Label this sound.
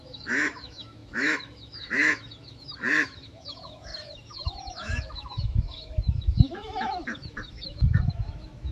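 bird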